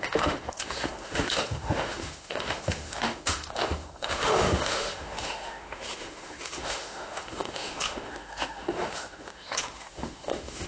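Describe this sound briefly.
Chewing and mouth sounds of people eating rice mixed with chicken spinach curry by hand: irregular wet smacks and short clicks.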